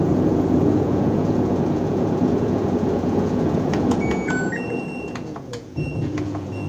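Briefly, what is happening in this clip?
Front-loading washing machine on a wash cycle: the motor hums steadily as the drum turns and swishes sudsy water.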